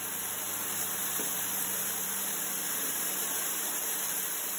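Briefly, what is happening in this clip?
Shark upright vacuum cleaner running steadily over carpet, sucking up small green granules and fluff. Its level rises and falls a little.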